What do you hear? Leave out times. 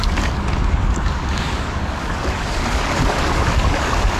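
Water splashing and sloshing as a landing net is worked in shallow river water and a steelhead swims out of it.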